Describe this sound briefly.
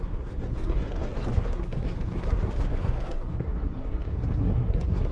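Steady wind buffeting an action camera's microphone while riding a bike, with deep rumble and a few knocks from bumps along the way.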